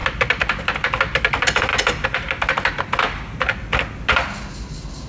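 Keys being typed quickly on a Commodore 64 keyboard, a rapid run of clicks that ends with one louder keystroke a little over four seconds in.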